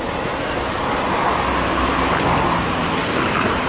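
Diesel shunting locomotive running slowly as it approaches, a steady low engine rumble that grows from about one and a half seconds in, with two short sharp clicks near the middle and near the end.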